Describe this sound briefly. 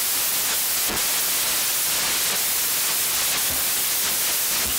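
Loud, steady hiss of noise like radio static, even across the whole range from low to very high.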